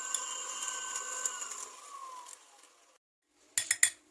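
Electric hand mixer whirring steadily as its beaters whip an egg-and-milk custard, then winding down with a falling whine about two seconds in as it is switched off. Near the end, two brief knocks.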